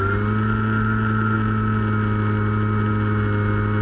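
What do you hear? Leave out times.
Finwing Penguin RC plane's electric motor and propeller, heard close up from on board, whining steadily with the throttle changing.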